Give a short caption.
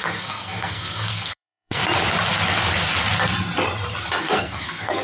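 Potato fingers deep-frying in hot oil: a steady sizzle with crackles and light clicks as a perforated steel slotted spoon stirs them in the pan.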